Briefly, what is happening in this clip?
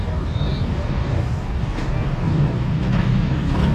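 Street food stall ambience.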